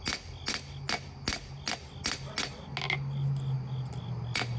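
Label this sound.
hammer on anvil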